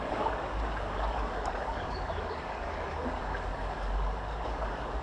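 Shallow river water running steadily over a stony, gravelly bed, with a low steady rumble underneath.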